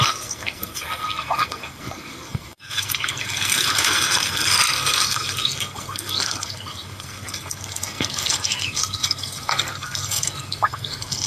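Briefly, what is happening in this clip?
Shallow swamp water sloshing and splashing as someone wades and works by hand among reeds and sticks.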